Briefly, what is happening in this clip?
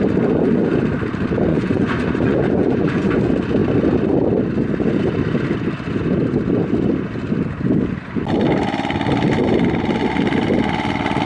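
Single-cylinder diesel engine of a Kubota RT120 two-wheel walking tractor running under load while its mud-caked wheels churn in deep mud, the note surging unevenly.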